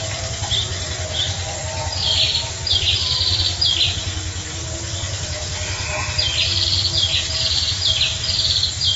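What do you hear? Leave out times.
Outdoor ambience with bird calls.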